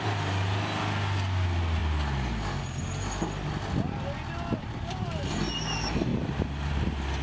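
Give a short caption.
Lifted Toyota rock crawler's engine revving under load as it crawls up a granite ledge, its pitch rising and falling with repeated throttle blips.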